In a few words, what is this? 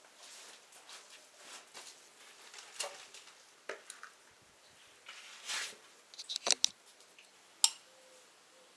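oil pouring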